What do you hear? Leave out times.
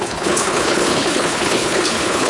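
Steady rain falling on a wet parking lot and parked cars.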